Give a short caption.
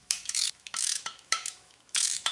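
Socket ratchet with an extension clicking in quick bursts as 12 mm bolts are backed out of a Subaru EJ25 engine block's case halves.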